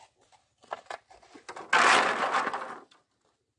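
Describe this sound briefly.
Chickens: a few short clucks.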